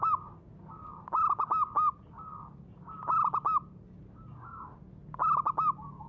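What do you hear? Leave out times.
Zebra dove (perkutut) cooing. A fast run of soft, evenly spaced notes opens.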